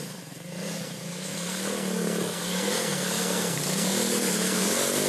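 Three-wheeled ATC's engine revving as it pulls through deep mud, its pitch rising and falling several times and growing louder as it approaches.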